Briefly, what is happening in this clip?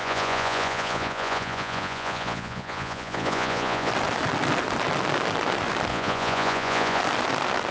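Heavy rain falling steadily on wet pavement and hitting the umbrella held over the microphone, a dense, even hiss.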